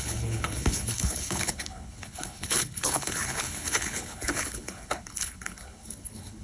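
Schnauzer puppies shuffling and pawing against each other in a fabric pet stroller: soft irregular clicks, scratches and rustles, with one sharper knock about a second in.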